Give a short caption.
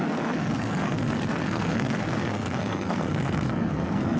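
Simulated missile launch: a loud, steady rocket roar, a deep rumble with hiss over it, holding at an even level.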